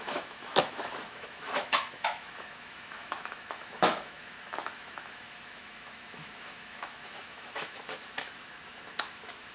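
Scattered light clicks and taps of plastic packaging being handled while a boxed diecast model airliner is opened.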